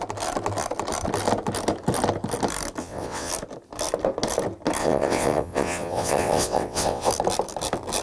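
Socket wrench ratchet clicking rapidly as 10 mm bolts are backed out of a plastic washer outer tub. The clicking pauses briefly about three and a half seconds in.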